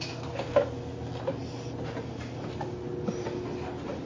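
Bare feet stepping down wooden stairs: a few soft knocks roughly a second apart, over a faint steady hum.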